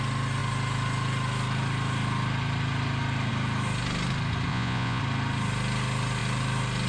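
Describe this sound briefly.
AGT QH12R mini excavator's engine running steadily as the machine is worked, its pitch dipping and recovering slightly a few times, with occasional faint knocks.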